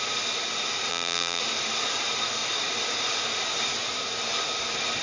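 Jet engine of an F-35C idling steadily: an even rushing noise with a high whine that holds one pitch throughout.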